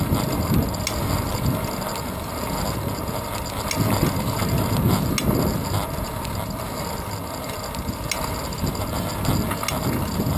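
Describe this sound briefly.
Wind buffeting a handlebar-mounted action camera on a moving bicycle, with a steady low road rumble from the tyres on asphalt.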